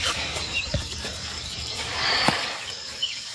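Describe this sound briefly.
A faint, steady high insect drone.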